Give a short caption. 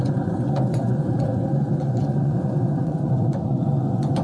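A steady motor hum, with scattered light clicks of metal tongs on the pellet grill's grate as vegetables are turned.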